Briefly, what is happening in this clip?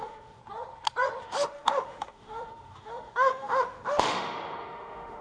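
Hunting dogs barking rapidly and steadily at a squirrel in the tree.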